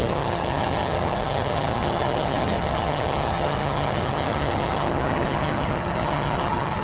W Arthur Hart St, Fayetteville, AR, USA - Late-night AM and Open Window (WLD2018)
A brief survey of the AM band with the bedroom window open in Fayetteville, Arkansas. A GE clock radio (Model No. 7-4612A) is tuned from 540 to 1600 kHz. Also traffic from Highway 71/Interstate 49, about 200 feet away, and cicadas. For World Listening Day 2018. Recorded via Olympus LS-10 with built-in stereo mics.